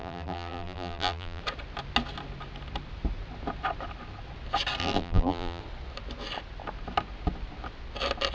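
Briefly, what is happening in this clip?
Small plastic LEGO bricks being pressed together and shifted on a hard tabletop: irregular sharp clicks and light rubbing, over a low steady hum.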